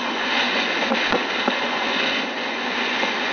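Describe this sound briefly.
Steady airflow rushing over the camera during a paraglider flight, with sharp clicks or snaps at irregular intervals, about a dozen in all.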